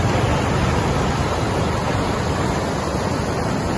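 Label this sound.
floodwater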